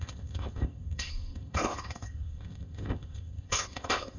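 Mud crab being broken up and cut on a plastic cutting board laid on a metal deck: a run of knocks, cracks and clinks, one ringing briefly a little after a second in. A steady low hum runs underneath.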